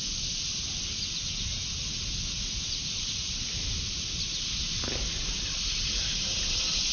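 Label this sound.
river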